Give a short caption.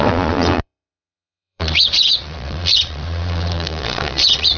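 Eurasian tree sparrows chirping.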